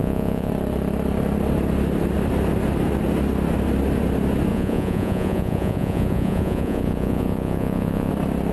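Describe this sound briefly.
KTM motorcycle engine running under way, mixed with steady wind rush on the camera microphone; the engine pitch rises and falls a few times with the throttle.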